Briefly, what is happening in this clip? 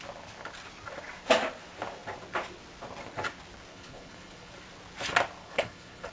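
Kittens playing with a plastic ball-in-track cat toy: irregular clicks and knocks of the ball and paws against the hard plastic, coming in short clusters.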